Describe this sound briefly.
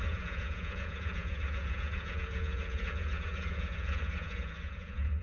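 Yak-52's nine-cylinder radial engine running on the ground, loud and steady.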